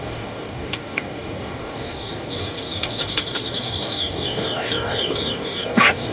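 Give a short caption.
A songbird singing.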